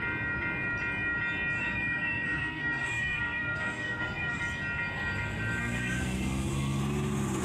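Railroad crossing warning bell ringing in a steady repeating ding, about two a second, while the crossing gates lift. It stops about five and a half seconds in, as the gates come upright and the crossing clears. Near the end a vehicle engine climbs in pitch as traffic pulls across the tracks.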